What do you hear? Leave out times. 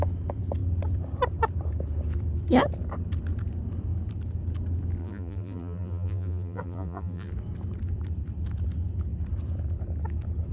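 Hens clucking now and then while pecking feed from a hand.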